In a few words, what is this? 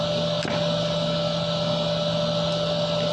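electrical hum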